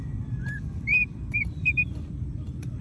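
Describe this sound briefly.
Cockatiel singing.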